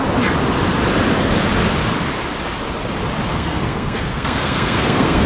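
Ocean surf washing up a sandy beach: a steady rush of breaking waves and foam running through the shallows, swelling again about four and a half seconds in.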